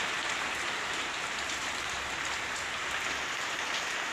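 Heavy rain falling steadily on a corrugated roof and into a flooded courtyard: an even hiss with scattered ticks of drops.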